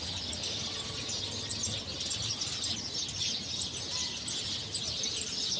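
A flock of small birds gathered in a tree to roost for the night, many overlapping high chirps forming a continuous dense chorus.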